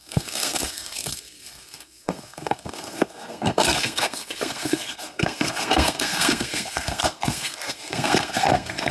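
Plastic shrink-wrap being torn and crinkled off a cardboard trading-card blaster box, then the box's cardboard flap pulled open near the end: irregular crackles and sharp ticks, with a short pause about one and a half seconds in.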